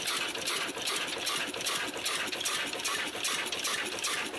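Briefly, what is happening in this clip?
Old black 22 HP diesel engine running steadily, its even, rapid beat unchanging throughout.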